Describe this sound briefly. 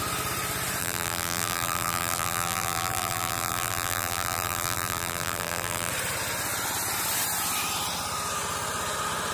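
Two-wheel hand tractor's single-cylinder diesel engine running steadily under load as its front-mounted blade slashes brush.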